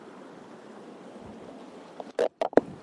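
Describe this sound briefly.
Small waves washing over a shallow reef flat, with wind on the microphone.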